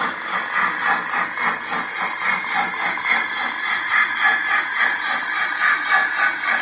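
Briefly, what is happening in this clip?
Roco H0 model of a class 85 steam tank locomotive running under its sound decoder, a steady rhythm of steam chuffs from the model's small loudspeaker, with light rattle. It grows louder as the engine draws closer.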